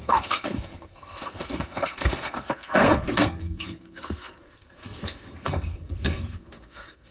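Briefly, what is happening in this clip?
Hatchet splitting kindling on a wooden chopping block, with split sticks of dry wood clacking together as they are gathered and dropped into a wood stove. The knocks are sharp and irregular, some coming in quick runs.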